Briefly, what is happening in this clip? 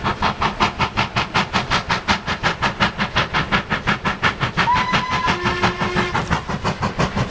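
Stanier 8F 2-8-0 steam locomotive approaching with a train, its regular exhaust beats growing steadily louder.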